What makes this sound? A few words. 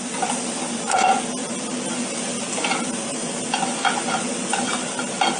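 frying pan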